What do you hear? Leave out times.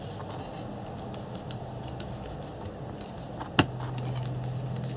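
Hands handling a radio-control buggy's parts: scattered small clicks, taps and scratches of plastic and metal.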